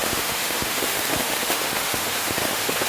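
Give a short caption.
Heavy rain falling steadily on forest vegetation, an even, unbroken downpour.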